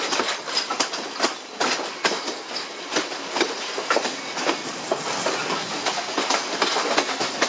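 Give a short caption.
Class S11 diesel multiple unit's wheels clattering over rail joints and points at low speed, heard from aboard the train.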